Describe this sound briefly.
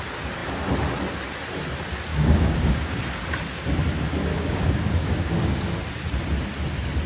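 Steady rain falling.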